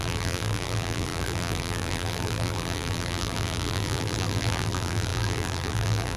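Steady running, splashing water from aquarium filtration and aeration, over a constant low hum from a pump.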